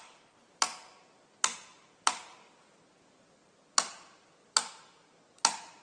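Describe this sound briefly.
Sharp plastic clicks as the buttons of wall-switch panels are pressed one after another, switching lamps on and off. About two dozen clicks come in small groups, each with a brief fading ring.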